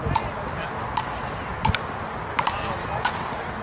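Frescobol paddles hitting a ball back and forth in a rally: six sharp knocks, about one and a half a second.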